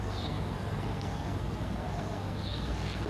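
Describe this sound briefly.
A metal spoon stirs thick chicken curry in a metal pot, scraping and giving a few faint clicks against the pan, over a steady low hiss.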